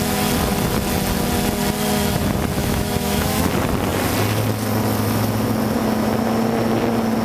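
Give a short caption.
DJI Phantom 2 quadcopter's electric motors and propellers buzzing in flight over a steady hiss, the pitch shifting a few times as the drone manoeuvres.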